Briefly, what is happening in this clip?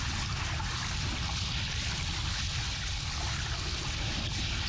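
Steady wash of shallow surf with water splashing around a wader's legs and a foil board, over a constant low wind rumble on the microphone.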